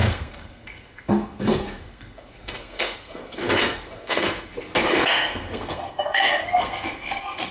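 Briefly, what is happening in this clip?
Kitchenware being handled: a pot, dishes and utensils knocked and set down in an irregular run of clanks and clinks, some ringing out metallically.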